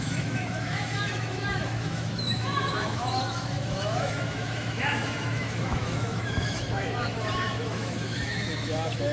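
Power wheelchair tyres squeaking on a hardwood gym floor during play: short, high gliding squeals come again and again over a steady low hum.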